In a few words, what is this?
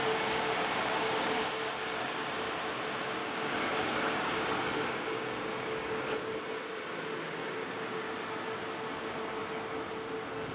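machinery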